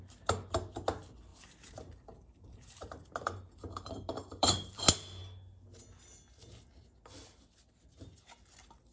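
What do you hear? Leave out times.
Steel transmission parts, a Ford 4R100 sun gear and its sheet-metal sun shell, clinking and clanking as they are handled, fitted together and set down on a metal bench. Irregular metallic knocks come throughout.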